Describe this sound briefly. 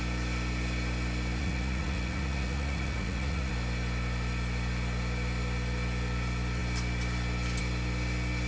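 1941 South Bend lathe running steadily.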